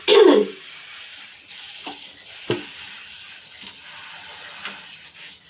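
A short cough about half a second in, the loudest sound, over a faint steady hiss of running water, with a few light knocks.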